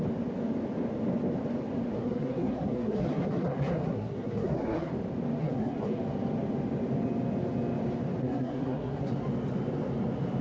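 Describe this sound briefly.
Inside a moving electric passenger train.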